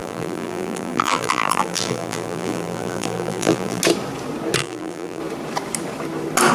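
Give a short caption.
Handling noise: scattered light clicks and taps as a small plastic HO gauge model locomotive is turned over in the hands.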